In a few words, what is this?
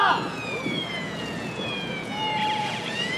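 siren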